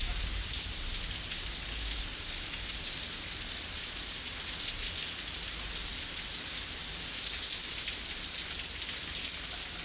Recorded with a pair of DPA 4060s into a Marantz PMD661
Tarragona, Spain, 22 September 2017, 14:30